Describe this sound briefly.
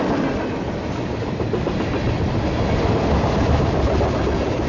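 Canadian National freight train passing close by, its cars' wheels running over the rails in a continuous loud rush.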